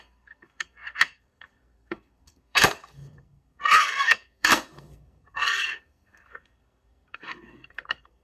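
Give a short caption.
Irregular sharp metallic clanks and rattles, about a dozen, some ringing briefly: loose hardware, tools and the aluminium clutch cover being handled and set down on a wooden workbench.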